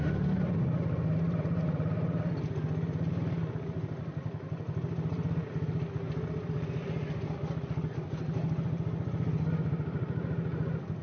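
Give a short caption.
Street traffic dominated by a steady engine drone, with a motorcycle engine prominent among the passing vehicles.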